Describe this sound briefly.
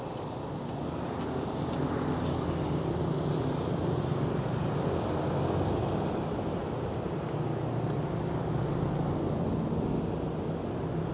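Road traffic: motor vehicle engines running, with several vehicles passing as swells of noise.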